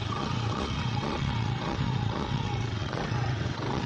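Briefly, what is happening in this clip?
A brand-new Honda CD70's small single-cylinder four-stroke engine, just started for the first time.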